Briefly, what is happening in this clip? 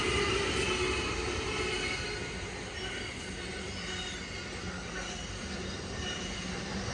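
Pacific National NR class diesel-electric locomotives passing close at speed.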